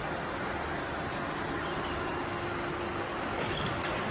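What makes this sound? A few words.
production line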